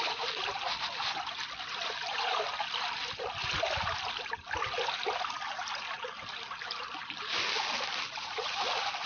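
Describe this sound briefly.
Small river waves lapping onto a sandy, rocky shore.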